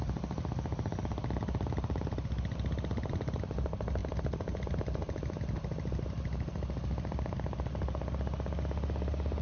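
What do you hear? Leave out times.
Motorcycle engines running steadily while riding at road speed, heard from on board a moving motorcycle.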